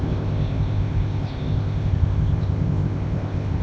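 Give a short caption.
Steady low rumble of town traffic, with faint, scattered short chirps of sparrows.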